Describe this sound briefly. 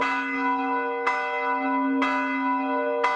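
Swinging bronze church bell.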